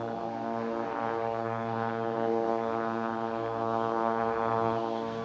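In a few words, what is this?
drone hum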